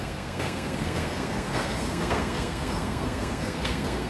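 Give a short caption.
Steady low rumble of a monorail train running through the elevated station, with a few faint knocks over it.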